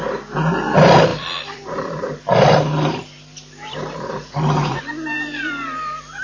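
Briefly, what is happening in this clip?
Lion roaring bout.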